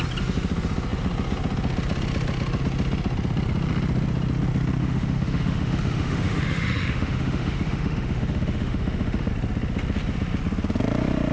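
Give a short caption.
Motocross bike engine running at low speed, heard from the rider's helmet.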